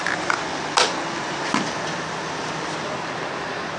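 Hard plastic clicks from a Poppit clay popper and its clear plastic mold being worked by hand: a few small clicks, a sharp one about a second in and another just under two seconds in.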